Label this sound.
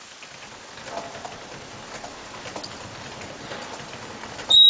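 parrot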